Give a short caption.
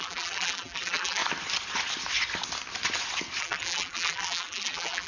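Crunching and crackling of a cardboard pizza box and pizza being bitten and chewed.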